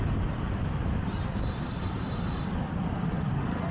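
City street traffic: a steady low rumble of car, scooter and motorcycle engines and tyres, heard from within the moving traffic.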